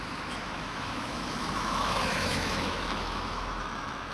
Soundscapes > Urban
car sound
passing, tires